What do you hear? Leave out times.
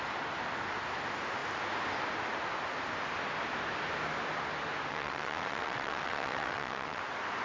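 Steady rush of freeway traffic, a continuous even noise of tyres and engines with no single vehicle standing out.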